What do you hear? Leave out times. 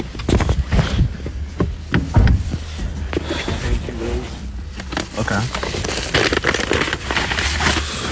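Phone handling noise: clothing rubbing over the microphone, with a run of sharp knocks and crackles as the phone is moved about and covered.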